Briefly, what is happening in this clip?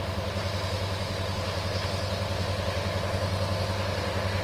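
Two diesel locomotives hauling a freight train of oil tank wagons approach. Their engines give a low, steady hum that grows gradually louder throughout.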